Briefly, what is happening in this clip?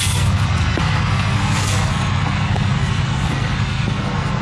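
A lawn mower engine running steadily, a low even drone, with a few light clicks and two short rustles over it.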